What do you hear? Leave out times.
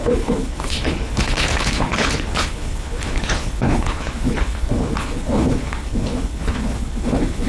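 Paper rustling and crinkling as envelopes, letters and a large card are opened and handled.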